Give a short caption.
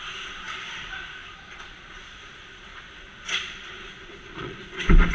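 Ice hockey play close to the goal: skate blades scraping the ice, with sharp clacks of sticks and puck.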